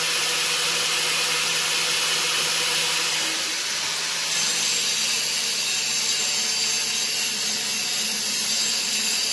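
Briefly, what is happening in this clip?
Power grinder grinding steadily on the steel crankshaft stub of a 1976 Briggs & Stratton 5 hp flathead, taking metal off so a 3/4-inch clutch will fit.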